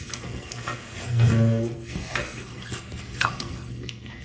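Pet pig's hooves clicking faintly on a tile floor as it walks, with one short, low grunt about one and a half seconds in.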